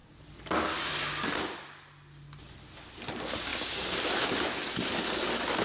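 A large cardboard LEGO set box being slid and turned on a tabletop: a scraping hiss of cardboard on the table, with two sharp knocks about a second in and another near the end.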